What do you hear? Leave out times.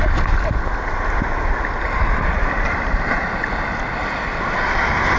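Shallow ocean surf washing and sloshing around a camera held at water level, with wind rumbling on the microphone.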